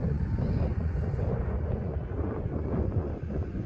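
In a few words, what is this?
bus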